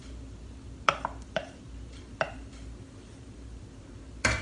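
Wooden spoon tapping and scraping against a stainless steel saucepan while a thick melted mixture is stirred: a few light knocks, then a louder clatter near the end.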